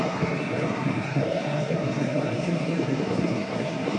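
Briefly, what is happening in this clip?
Pesa Elf electric multiple unit, two sets coupled, passing close by on the rails. The running noise is steady.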